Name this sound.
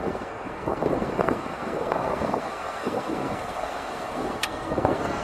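SUV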